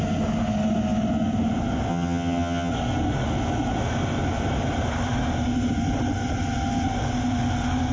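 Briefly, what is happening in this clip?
Four iFlight 1750KV brushless motors of a 5-inch FPV racing quadcopter, heard from the onboard camera, whining in a pitched buzz.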